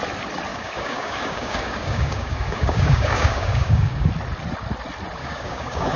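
Lake water splashing and sloshing as African elephants wade and dip in it, with wind buffeting the microphone in low gusts in the middle and near the end.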